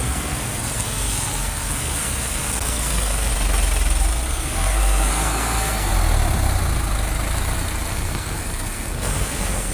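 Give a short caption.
Light diesel trucks driving past on an uphill road, their engines running under load with a steady low rumble. The sound changes abruptly a few times as different trucks pass.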